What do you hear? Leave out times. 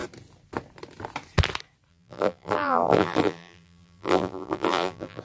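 Small plastic toys handled on a cardboard box lid: an irregular string of clicks, taps and scrapes as a plastic toy fridge's door is opened and shut and a pet figure is moved.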